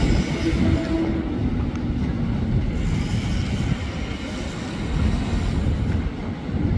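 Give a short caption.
JR 205 series electric commuter train rolling along the tracks: a heavy rumble of wheels on rail with clicks over the joints and a couple of brief high wheel squeals.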